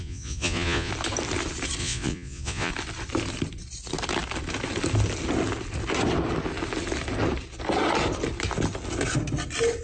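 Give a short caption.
Reformed chalk blocks being crumbled and crushed by hand into loose powder. It is a continuous run of soft crunching and crackling, with irregular sharper snaps as pieces break.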